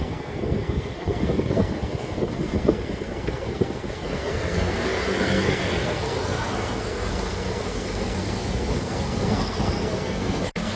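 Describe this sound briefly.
Outdoor city ambience: a steady noisy rumble.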